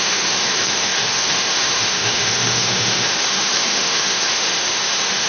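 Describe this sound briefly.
Diced chicken breast, onion and peppers sizzling steadily in a frying pan, with a few light clicks.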